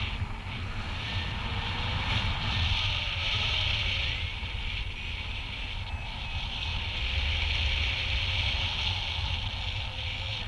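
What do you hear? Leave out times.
Airflow of paraglider flight buffeting the microphone.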